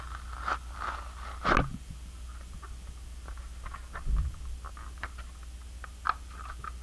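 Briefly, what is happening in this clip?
Cardboard-and-plastic blister packaging being peeled and pulled apart by hand: crinkling, scraping and a few sharp clicks.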